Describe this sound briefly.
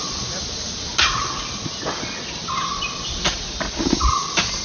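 Rural outdoor ambience: a steady high insect hiss.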